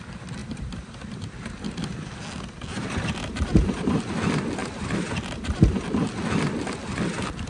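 Dog sled running over packed snow: the runners hiss and scrape steadily. The sound grows louder and rougher midway, with two sharp thumps about three and a half and five and a half seconds in as the sled knocks over the trail.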